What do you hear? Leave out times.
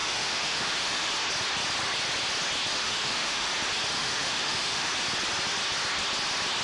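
A long string of firecrackers going off in a continuous, dense crackle that stays steady and unbroken throughout.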